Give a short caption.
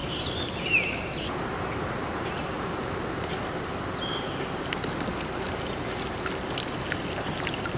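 Lakeside ambience: a steady hiss of water with scattered small clicks and short bird-like chirps.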